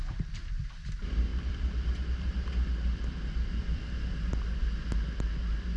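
Boat motor running with wind buffeting the microphone, a steady low rumble that grows louder about half a second in. A few sharp clicks come near the end.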